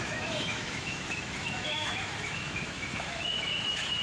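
Children's voices chattering and calling, with no clear words.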